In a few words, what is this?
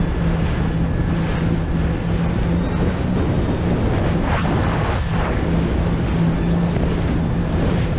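jet ski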